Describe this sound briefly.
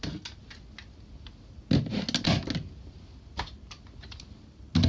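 Hard plastic cube pieces of a DX Zyuohger combining robot toy clicking and snapping together as they are stacked and fitted into place. The sound comes in several bursts of quick clicks and rattles, with short pauses between.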